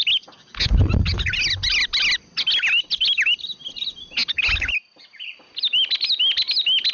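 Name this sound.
bulbul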